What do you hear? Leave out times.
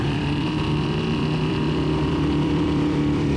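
Truck engine revved hard and held at high revs: a mud-bog recovery, with a tow strap pulling a stuck truck out of deep mud. The pitch stays high and fairly steady, wavering slightly.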